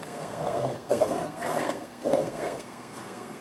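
Felt-tip marker scraping in short strokes as it traces around a wooden rib form on the plastic film covering an aluminum sheet, ending in a sharp click as the marker is set down on the metal.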